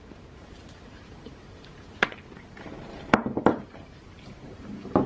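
Tableware clinking and knocking during a meal: a sharp clink about one and a half seconds in, two more close together in the middle, and a duller knock near the end.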